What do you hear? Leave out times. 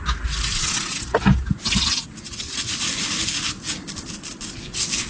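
Irregular rubbing and scraping on plywood, with a couple of sharp clicks.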